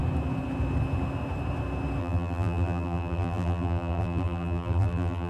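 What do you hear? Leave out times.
Steady whistling hum from an aftermarket off-road LED light bar, wind passing over its cooling fins, heard inside the cab of a 2011 GMC Sierra Duramax diesel pickup over road and engine noise while driving.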